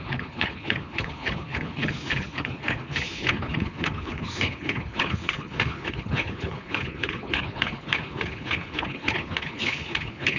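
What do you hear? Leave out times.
Small fishing boat's engine idling, an even rapid beat that holds steady throughout.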